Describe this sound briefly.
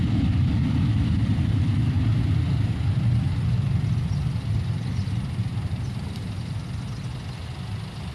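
Business jet engines roaring loudly on the runway.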